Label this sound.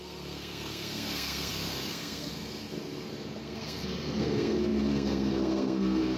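vehicle engine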